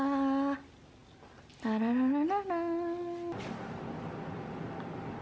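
A woman humming two held notes. The first is short; the second slides upward and then holds, stopping about three and a half seconds in. Steady background hiss follows.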